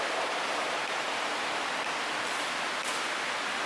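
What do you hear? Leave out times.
Steady hiss of room noise with no voices.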